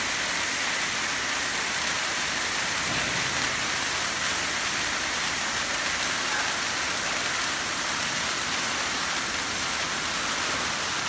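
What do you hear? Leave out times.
Three colored pyrotechnic fountains burning together with a steady, even hiss of spraying sparks.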